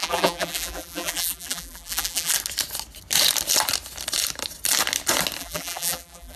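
Plastic cello pack of basketball trading cards being handled and torn open by hand, its wrapper crinkling and tearing in irregular bursts, the loudest over the second half.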